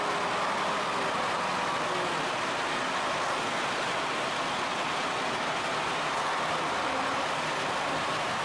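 Ural-4320 6x6 truck's diesel engine running steadily under load as the truck crawls through deep mud.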